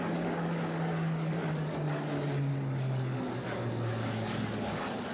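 Airbus A400M's four turboprop engines and eight-bladed propellers droning loudly as the aircraft passes low overhead, the propeller hum falling steadily in pitch as it goes by.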